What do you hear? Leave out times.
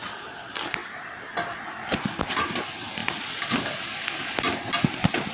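Irregular clicks and light taps of a hand tool on the plastic deflection yoke and its clamp ring at the neck of a CRT television's picture tube, as the ring is worked loose.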